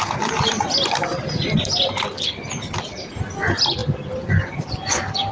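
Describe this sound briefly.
Crisp potato chip crunching and a chip packet crinkling in short, scattered crackles, with birds chirping faintly in the background.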